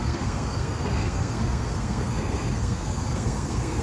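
Steady outdoor background: a continuous high insect drone from the trees over a low rumble.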